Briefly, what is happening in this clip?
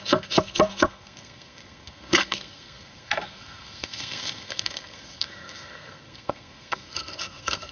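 Runs of five or six quick, sharp taps, some with a hollow ring, as a knife taps split bamboo stakes into the ground.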